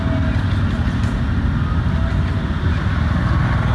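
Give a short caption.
A motor vehicle going by.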